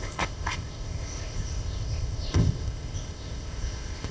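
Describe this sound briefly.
A handful of sharp, separate clicks and knocks from hands handling plastic parts under the hood: the oil filler cap is opened and a plastic funnel is set in the filler neck.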